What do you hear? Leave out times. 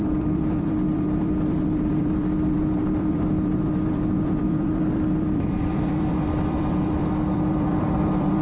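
Outboard motor of a micro skiff running at a steady pitch. Its drone holds constant.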